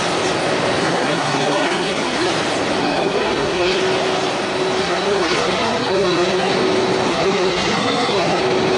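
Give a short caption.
Jet engines of a Solaseed Air Boeing 737-800 at takeoff thrust as it lifts off and climbs away.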